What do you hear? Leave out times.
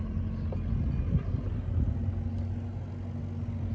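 Bobcat mini excavator's diesel engine running steadily.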